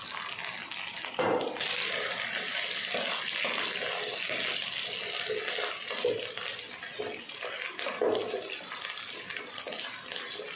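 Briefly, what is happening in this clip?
Chopped vegetables sizzling in hot oil in a pot while a wooden spatula stirs them.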